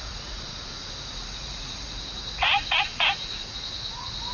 Taomi Ln., Puli Township - In the morning
In the morning, Bird calls, Cicadas cry, Frogs chirping
Puli Township, 桃米巷11-3號, 11 August 2015, ~05:00